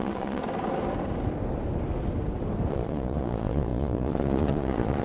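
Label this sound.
helicopter gunfire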